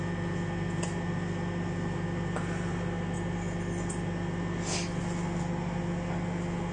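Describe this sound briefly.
Microwave oven running at 600 watts, a steady hum.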